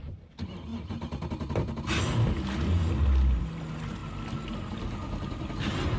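Twin Mercury V8 300 four-stroke outboard engines running at low speed, pushing the boat along; their low rumble swells and eases a few times.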